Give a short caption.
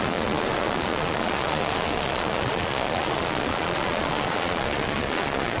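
Loud, steady wind rush over a helmet-mounted microphone on a motorcycle at highway speed, an even roar that covers the engine.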